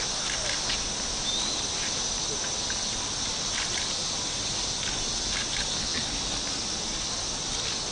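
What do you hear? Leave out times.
Steady, high-pitched insect chorus shrilling without a break, with scattered faint clicks and a few short chirps over it.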